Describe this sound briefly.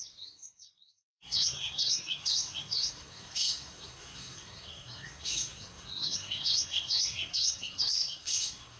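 Cinereous tit (glatik batu) singing.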